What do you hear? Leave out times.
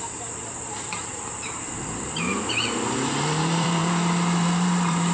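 Insects buzzing steadily in a high tone throughout.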